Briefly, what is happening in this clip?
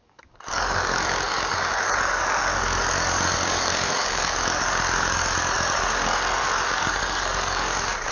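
Ryobi One+ HP compact cordless reciprocating saw cutting through tree branches in four runs.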